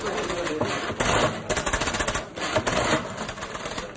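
Electromechanical office adding machines clattering, a dense, irregular run of rapid key clicks and mechanical rattles. It is the machine noise that makes the office impossible to work in.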